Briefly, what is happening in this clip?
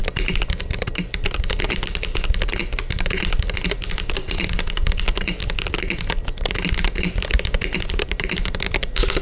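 Steady fast typing on a MelGeek Made68 Pro Hall-effect keyboard with Gateron KS-20 Magnetic White switches, aluminium plate and ABS double-shot keycaps: a dense stream of keystroke clacks, with a few short pauses now and then.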